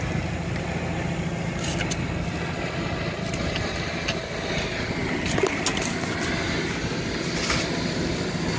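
Boat motor running with a steady low hum, with a few light knocks on board.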